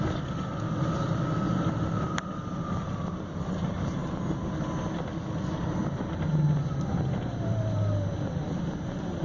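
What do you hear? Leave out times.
Ride noise of a MAN Lion's City Hybrid city bus under way, heard from inside: a steady low drive hum with road noise.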